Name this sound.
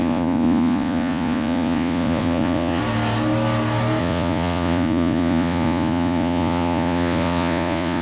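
car engine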